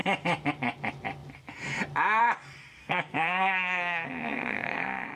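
A man's cackling laugh: a quick run of short 'ha' bursts, then long drawn-out laughs that bend and fall in pitch.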